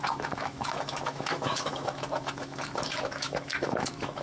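Close-miked chewing: a dense run of small wet clicks and smacks from a mouthful of food being eaten.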